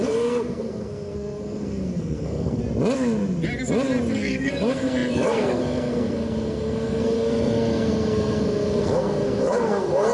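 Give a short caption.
Two sport motorcycles revving at a drag strip start line, engines blipping up and down.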